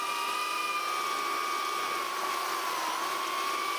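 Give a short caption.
Brushless motors and propellers of a Holybro Kopis Mini FPV quadcopter whining, the pitch rising and falling with throttle.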